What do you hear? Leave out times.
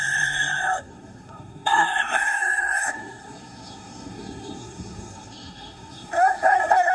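Roosters crowing.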